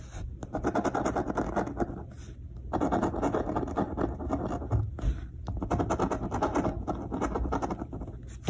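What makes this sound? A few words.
lottery ticket scratching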